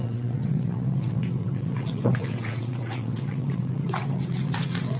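Fishing boat's engine running with a steady low hum, with water splashing and sloshing as a long-handled landing net is worked through the boat's live well of yellowtail.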